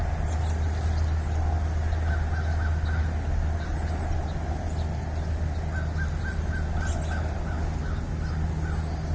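A bird calling in runs of short, evenly spaced notes, a few about two seconds in and a longer run of about nine from about five and a half seconds in, over a steady low rumble.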